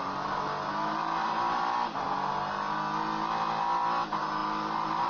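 Acura NSX GT3's twin-turbo V6 race engine pulling hard under acceleration, heard from inside the cockpit. Its note climbs and breaks off briefly at upshifts about one and a half and four seconds in.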